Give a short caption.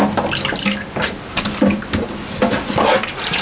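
Water sloshing and dripping in a stainless steel sink as gloved hands stir a sinkful of in-shell black walnuts, with irregular clacks of the nuts knocking together.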